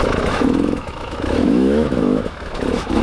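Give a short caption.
KTM EXC 300 TPI's single-cylinder two-stroke engine revving up and down in a string of short throttle bursts as the enduro bike is ridden over muddy, rutted ground.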